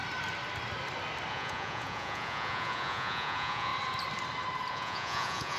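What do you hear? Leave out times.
Steady hubbub of a big sports hall during volleyball play: many voices mixed with volleyballs being struck and bouncing on the courts.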